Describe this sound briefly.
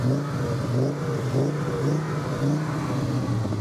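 Audi Urquattro's five-cylinder turbo petrol engine (WR) idling steadily, heard from the cabin. It has a deep, sonorous five-cylinder note with a turbocharger whistle over it, the mixture set to 2.5% CO.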